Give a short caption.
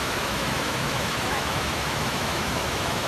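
Steady rush of a waterfall and its creek pouring over rocks.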